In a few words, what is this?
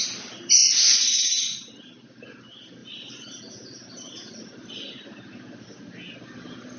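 marker pen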